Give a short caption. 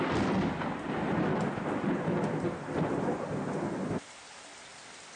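Thunderstorm: heavy rain with rumbling thunder from nearby lightning. The sound jumps abruptly in level several times.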